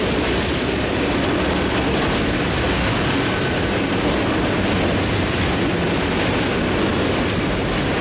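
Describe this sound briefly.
Freight train of autorack cars rolling past on jointed track: a steady, loud rumble and clatter of steel wheels on rail.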